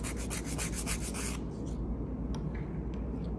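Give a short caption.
A nail file rubbed back and forth across a fingernail in quick strokes.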